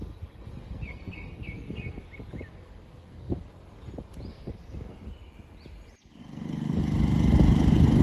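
Small birds chirp faintly in short calls over a low, uneven outdoor rumble. About two-thirds of the way in, the sound cuts to a much louder, fluttering low rumble of wind buffeting the microphone.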